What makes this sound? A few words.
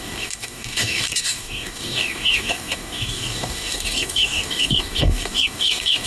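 chicks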